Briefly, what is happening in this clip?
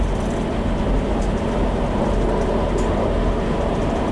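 DB Class 642 Desiro diesel multiple unit running along the line, heard from the driver's cab: a steady engine drone with rumbling wheel and rail noise.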